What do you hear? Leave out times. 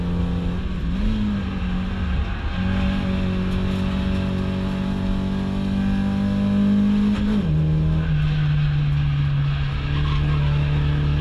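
Race-prepared car's engine heard from inside the cabin while lapping a circuit.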